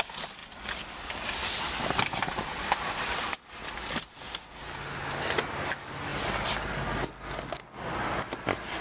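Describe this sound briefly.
Footsteps crunching on frozen snow with rustling and handling noise, made up of many short crunches and knocks over a steady hiss.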